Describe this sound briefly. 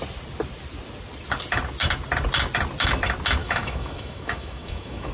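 Cooking utensil clicking and tapping against a skillet as bacon is lifted out of it.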